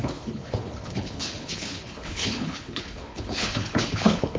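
Pit bulls' paws and claws clicking and scuffling on a hardwood floor as the dogs move about, with a short vocal sound about four seconds in.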